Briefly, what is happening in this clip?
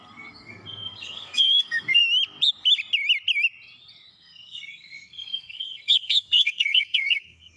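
Oriental magpie-robin singing.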